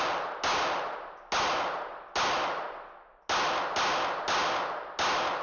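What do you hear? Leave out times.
Hämmerli X-Esse IPSC .22 LR semi-automatic pistol fired in two quick strings of about ten shots each.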